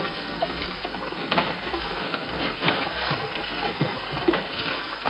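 Water splashing and pouring from the pots of an ox-driven Persian water wheel, a steady rush with scattered short knocks.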